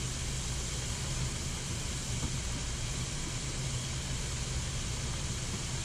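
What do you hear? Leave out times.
Battered shrimp sizzling steadily in hot oil in an electric deep fryer, with a low hum underneath.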